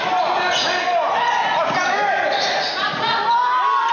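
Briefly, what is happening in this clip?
Basketball being dribbled on an indoor court during a game, with sneakers squeaking on the floor and voices around the hall.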